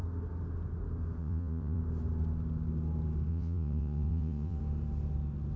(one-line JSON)
{"title": "marshland Staten Island", "date": "2012-01-09 14:10:00", "description": "distant sounds of shipping", "latitude": "40.61", "longitude": "-74.19", "altitude": "254", "timezone": "America/New_York"}